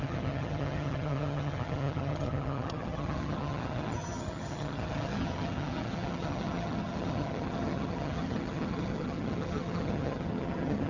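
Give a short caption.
EMD GP38-2 diesel locomotive, its non-turbocharged 16-cylinder two-stroke engine running as it approaches pulling covered hoppers.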